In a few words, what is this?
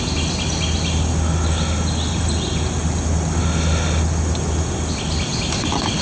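bird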